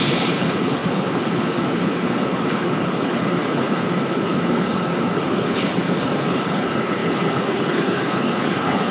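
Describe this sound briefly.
NJ Transit ALP-46A electric locomotive and its train pulling out: a steady loud rumble of wheels on rail.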